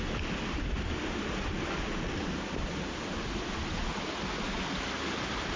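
A small rocky Highland stream rushing steadily over stones.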